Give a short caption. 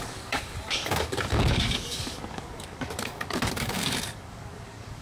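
Skateboard wheels rolling on concrete.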